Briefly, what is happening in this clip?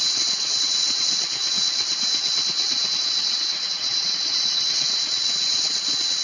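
High-pitched whistling tones: one steady tone.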